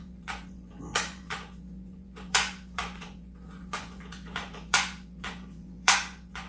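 Battery-powered light-up toy gun being fired over and over: a string of sharp shot sounds at uneven intervals, a few much louder than the rest.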